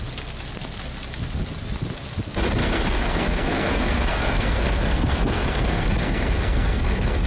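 Storm wind rushing over the microphone. It jumps suddenly louder about two and a half seconds in and stays a steady, heavy rumble after that.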